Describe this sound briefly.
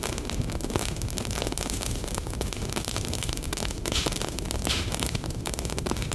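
Wood fire crackling in a fireplace: irregular snaps and pops over a soft steady hiss.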